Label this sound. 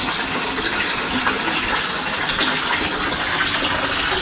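water tap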